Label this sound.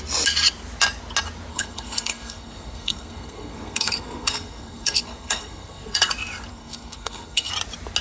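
spoon and plate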